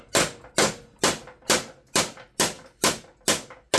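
Hammer striking steel, ten sharp metallic blows about two a second, driving a rusted spindle bolt out of a steel mower deck. The bolt was spread when its nut was split off, which makes it tight in the hole.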